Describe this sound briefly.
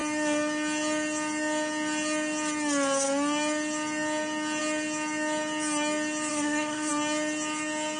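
Small electric motor of a homemade disc sander running with a steady whine.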